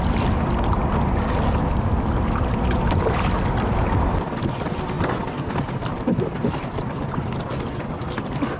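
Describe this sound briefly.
Kayak being paddled, with water splashing and small knocks against the hull, under wind rumbling on the microphone.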